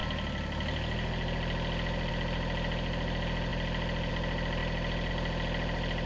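Kubota B7001 compact tractor's small two-cylinder diesel engine running steadily at low revs, its note settling about half a second in.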